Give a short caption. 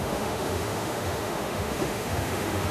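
Sea waves breaking and washing up the shore, a steady rush of surf.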